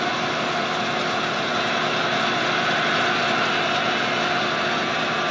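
Steady, fairly faint stadium crowd noise: an even hum of many people with no single voice or impact standing out.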